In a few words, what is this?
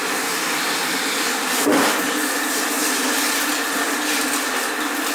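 small motor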